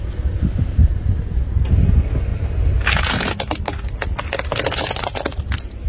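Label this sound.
plastic crushing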